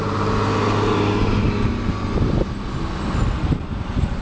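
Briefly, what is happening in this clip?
A motor vehicle's engine hum swells and fades, as if it passes by, over a low wind rumble on the microphone, with a few light knocks later on.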